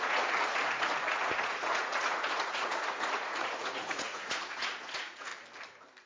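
Seminar audience applauding, a dense patter of many hands clapping that slowly dies down and then cuts off abruptly near the end.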